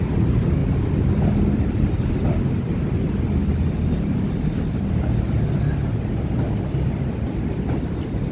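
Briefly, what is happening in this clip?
Steady low rumble of ocean surf and wind against the microphone, with a faint low hum mixed in.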